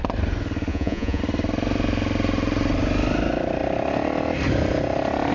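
Honda CRF250L's single-cylinder four-stroke engine pulsing at low revs, then rising in pitch about three and a half seconds in as the bike accelerates.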